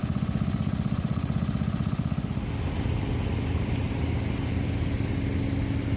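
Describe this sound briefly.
Small petrol engine-driven water pump running, pumping water out of the work area for dewatering.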